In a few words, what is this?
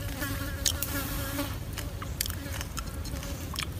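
fly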